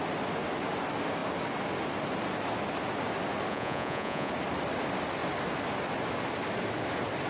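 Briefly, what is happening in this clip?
A chicken-feet skin-peeling and processing line running, with machinery and water churning in its stainless steel tanks. It makes a steady, even noise with no distinct knocks or rhythm.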